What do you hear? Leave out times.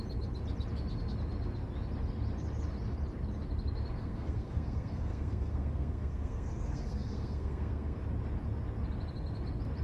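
Woodland ambience: small birds chirping and trilling now and then over a steady low rumble.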